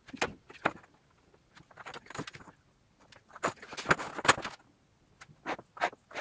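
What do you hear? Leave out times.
A steel ruler clacking and sliding on a 20 mm plywood sheet in a series of sharp knocks.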